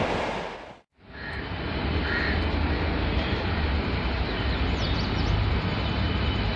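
The rumble of a passing train dying away over the first second and cutting off, then a steady low background rumble with birds calling now and then, a few short chirps and thin falling whistles.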